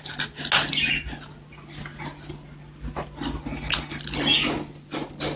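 Metal spoon packing moist rice stuffing into a hollowed zucchini: a few sharp clicks of the spoon against the plate and the zucchini, the loudest about half a second in, with soft wet rustles of the rice, over a low steady hum.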